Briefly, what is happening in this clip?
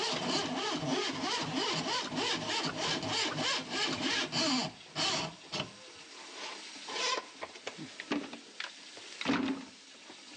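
An electric motor runs steadily.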